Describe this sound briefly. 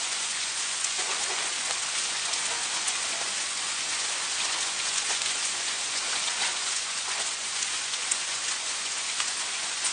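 Steady rain falling on garden foliage: an even hiss with many separate drops ticking through it.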